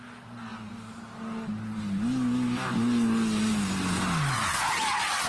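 Rally car engine growing louder as the car approaches, its note rising in two steps, then dropping away sharply as the driver lifts off about four and a half seconds in. A loud rush of noise with tyre squeal follows as the car skids.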